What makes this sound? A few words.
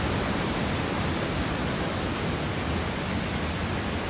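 stream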